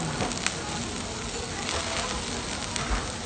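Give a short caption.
Steak and bean sprouts sizzling on a hot cast-iron sizzle plate as a steady hiss.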